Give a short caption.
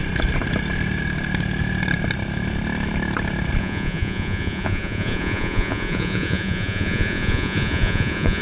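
Dirt bike engine running as the bike rides along a dirt track, its revs rising and falling now and then.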